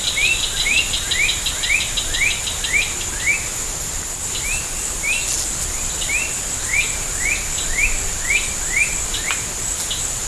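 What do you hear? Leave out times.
Outdoor natural ambience: a steady high-pitched insect buzz.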